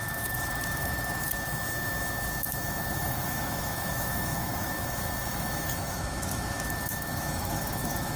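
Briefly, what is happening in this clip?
The BioLite CampStove's small battery-driven fan running with a steady high whine over the rush of air through the wood fire.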